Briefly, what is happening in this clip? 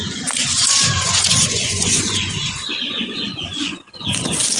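Small birds chirping repeatedly in the background.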